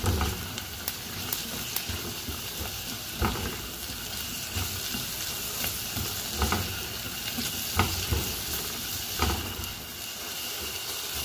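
Carrot sticks and sliced shallots sizzling in hot oil in a granite-coated pot while being stir-fried with a spatula. The spatula knocks and scrapes against the pot every second or two over a steady sizzle.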